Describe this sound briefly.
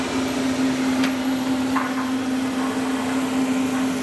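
Steady running drone of a US Navy LCAC hovercraft's gas turbines and fans, a held hum over a rushing whoosh, with a few faint knocks.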